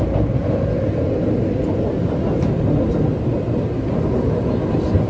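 Steady low rumble of a Taipei Metro high-capacity, steel-wheel-on-steel-rail train running along the track, heard from inside the carriage.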